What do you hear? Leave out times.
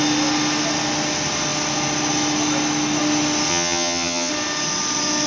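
CNC router's high-speed spindle running with a steady whine over a hiss of cutting while routing a wood door panel.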